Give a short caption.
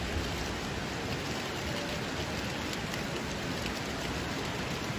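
Steady rushing hiss of running water, with a few soft low bumps.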